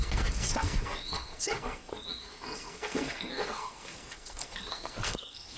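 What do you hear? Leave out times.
Bernese mountain dog whimpering: a string of short, high squeaky whines.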